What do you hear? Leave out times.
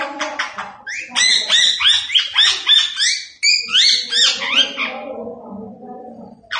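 Indian ringneck parakeet calling.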